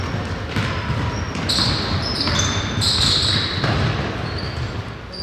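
Basketball play on a hardwood gym floor: the ball bouncing, players' feet running, and sneakers giving short high squeaks as they cut and stop.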